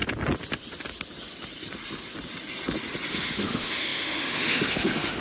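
Hurricane wind buffeting the microphone in gusts, then the hiss of a car's tyres throwing water off a flooded road, swelling as it passes through the driving rain.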